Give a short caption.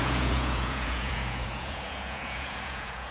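A motor vehicle passing by.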